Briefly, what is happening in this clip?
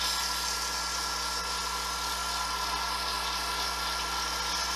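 Wood lathe motor running with a steady hum.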